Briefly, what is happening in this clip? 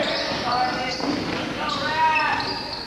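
A basketball bouncing on a hardwood gym floor during play, with indistinct voices shouting in the echoing hall.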